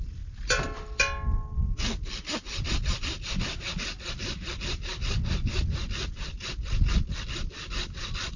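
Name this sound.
hand saw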